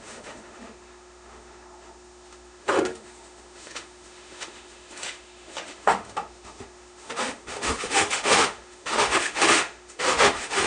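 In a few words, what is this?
scraper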